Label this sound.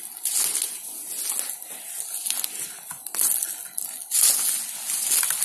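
footsteps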